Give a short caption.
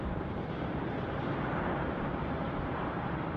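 Boeing 787-9 airliner's jet engines running as it touches down and rolls out along the runway.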